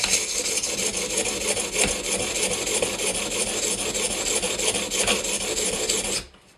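Coarse 120-grit Edge Pro stone scraping in rapid back-and-forth strokes along the edge of a CTS-20CP steel knife blade, grinding on a new bevel. It stops about six seconds in, followed by a short knock.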